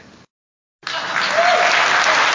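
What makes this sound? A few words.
audience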